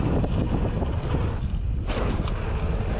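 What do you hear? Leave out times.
Heavy wind buffeting the microphone during a fast e-mountain-bike descent on a dirt trail, over the low rumble of the tyres on the dirt.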